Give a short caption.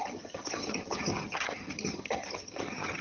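Close-miked chewing and biting of steamed momos and pani puri: wet mouth smacks and crunching, with many sharp clicks throughout.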